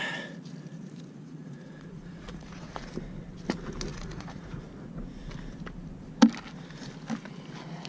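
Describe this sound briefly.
Scattered small clicks and knocks of footsteps and handling on wet shoreline rocks and seaweed.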